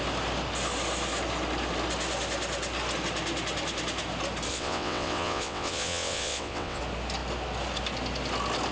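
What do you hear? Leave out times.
Electromechanical telephone-exchange switching equipment working: rotary selector switches and relays clattering and ratcheting in rapid runs of even clicks, over a steady low hum.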